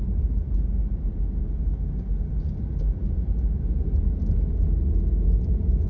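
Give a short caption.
Car driving along a road: steady low rumble of engine and tyres. The engine note rises and falls a couple of times as the speed changes.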